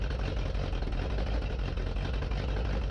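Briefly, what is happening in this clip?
Built 1975 Chevy 400 small-block V8 with a 3/4 race cam, running through Black Widow Venom 250 mufflers: it fires up and runs loud and steady.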